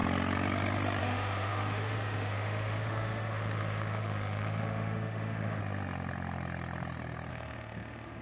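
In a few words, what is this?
tractor engine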